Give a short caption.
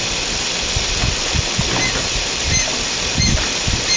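Lego Technic pneumatic engine running on compressed air and spinning its propeller.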